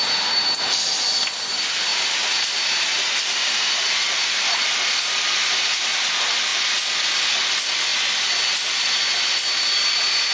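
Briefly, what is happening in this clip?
Biesse Skipper 100 CNC panel boring machine running: a steady loud hiss and high whine from its drilling heads and air.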